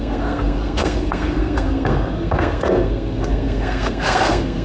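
Scattered light clicks and knocks of hands handling a wooden-cased wall clock from behind, with a brief rub of cloth against the microphone near the end.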